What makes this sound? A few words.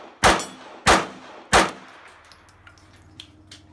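gunshots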